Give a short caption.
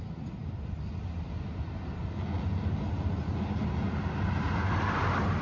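Low-floor electric trams running past on street track: a steady rumble of wheels on rail and motors mixed with city traffic.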